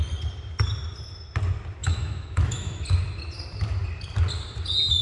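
Basketball bouncing repeatedly on the court during play, a string of sharp irregular thuds, with high sneaker squeaks, the strongest about five seconds in.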